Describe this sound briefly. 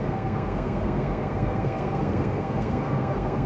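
Alstom MF77 steel-wheeled metro train running at speed through a tunnel, heard from inside the passenger car: a loud, steady rumble and rolling noise with a thin, steady whine above it.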